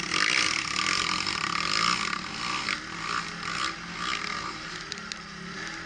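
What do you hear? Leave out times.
Quad bike (ATV) engine heard from on board, revving up and down as it races over a rough dirt track, with scattered knocks and rattles from the bumps.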